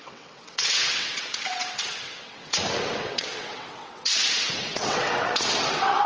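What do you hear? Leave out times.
Kendo exchange: bamboo shinai strikes and stamping feet on a wooden floor, with the fencers' kiai shouts, echoing in a large hall.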